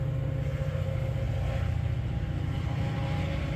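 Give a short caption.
Old Caltrain diesel locomotive engine running loud and steady: a deep drone with several steady tones above it.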